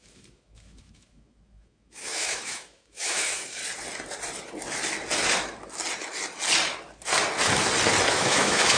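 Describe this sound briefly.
Plastic bag crinkling and rustling as potato wedges are shaken in it to coat them with corn flour.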